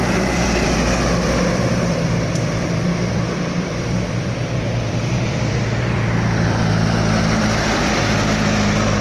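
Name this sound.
truck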